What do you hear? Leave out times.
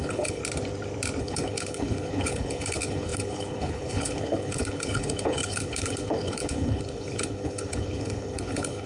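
Zanussi ZWF16581W front-loading washing machine in its main wash: the drum turning with wet laundry tumbling and water sloshing and splashing, over a steady hum and frequent small clicks and clinks.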